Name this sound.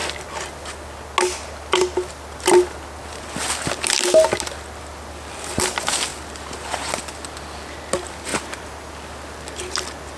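axe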